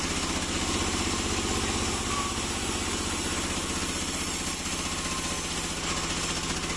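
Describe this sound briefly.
Vertical band sawmill running steadily while it rips a pine log lengthwise: a continuous mechanical drone, unbroken throughout.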